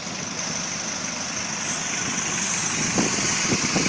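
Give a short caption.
Hyster forklift's diesel engine running steadily.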